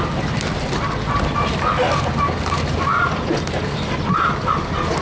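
Chickens clucking in short calls, repeated every second or so, with a few sharp clicks as roselle leaves are snapped off their stems.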